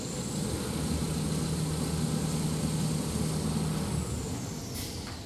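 Toilet paper and kitchen towel production line running, its machinery giving a high whine over a low hum. The whine climbs in pitch at the start, holds steady, then falls away near the end, with a short sharp click shortly before the end.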